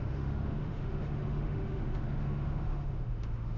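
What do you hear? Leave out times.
Ponsse Ergo forestry harvester's diesel engine running steadily, with a couple of faint clicks.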